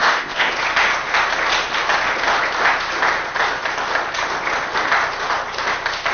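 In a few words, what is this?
applause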